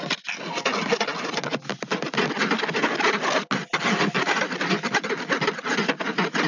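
Loud, continuous scraping and rubbing noise, dense with rapid crackles, cutting in suddenly at the start.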